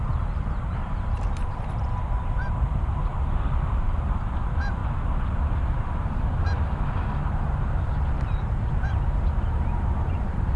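Wind buffeting the microphone in a steady low rumble, with faint short bird calls every couple of seconds.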